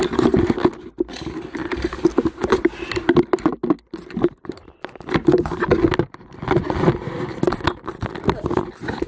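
Irregular rustling, scraping and clicking of things being handled close to the microphone, over a steady low hum.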